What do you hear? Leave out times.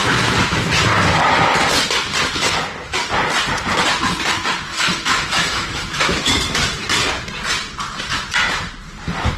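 Six-week-old Labrador Retriever puppies scampering and play-wrestling on a hard floor: a quick, irregular patter of paws and claws clicking.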